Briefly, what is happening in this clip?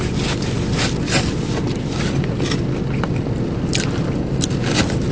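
Close-up chewing and crunching of egg salad with romaine lettuce, with scattered clicks and scrapes from the clear plastic container, over a steady low hum.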